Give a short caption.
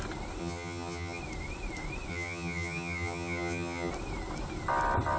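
Steady road and engine rumble of a moving car, with a faint warbling, siren-like tone for most of the stretch.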